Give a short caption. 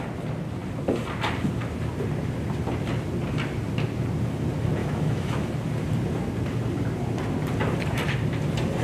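A steady low rumble of room noise, with scattered short rustles and knocks from paper being handled and people moving about the room.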